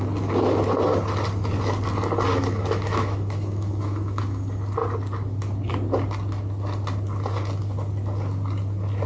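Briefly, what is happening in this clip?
Cats crunching and chewing dry snack food from a bowl, with faint clicks over a steady low hum.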